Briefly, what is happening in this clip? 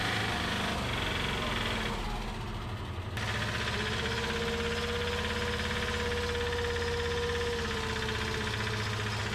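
Single-cylinder engine of a patpat farm vehicle running steadily under way, a loud, knocking rumble whose pitch wavers a little with speed.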